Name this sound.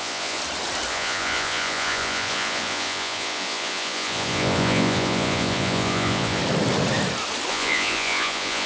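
animal calls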